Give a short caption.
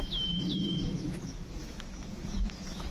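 A songbird sings a phrase of about ten quick repeated notes, each sliding down in pitch, with fainter calls after it. Under it come the soft thuds of footsteps on a dirt forest path.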